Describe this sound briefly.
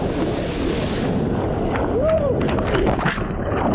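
Heavy, steady rumble of wind and rushing water on a GoPro's microphone as a surfboard planes across a wave.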